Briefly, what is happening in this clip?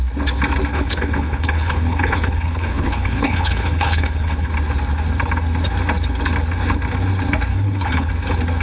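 Off-road race vehicle's engine running hard on a rough dirt course, heard from on board over constant rattling and road noise.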